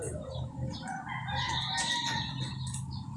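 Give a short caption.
A rooster crowing, two long drawn-out calls, over a low steady hum.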